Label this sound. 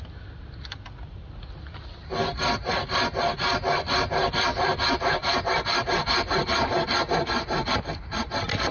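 hand saw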